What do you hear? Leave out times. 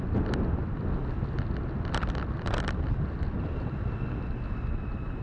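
Road and wind noise inside a moving car: a steady low rumble with wind buffeting the microphone, broken by several sharp knocks and rattles at irregular intervals.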